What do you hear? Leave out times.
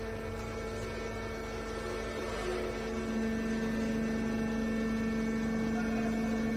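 Hydraulic power unit of a Y81-125 scrap metal baler running with a steady hum.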